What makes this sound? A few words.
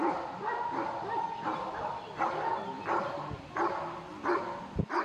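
dog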